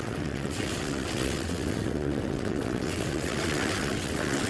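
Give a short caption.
Low, steady rumble of a snow avalanche sliding down a mountainside, with brief hissing swells of rushing snow.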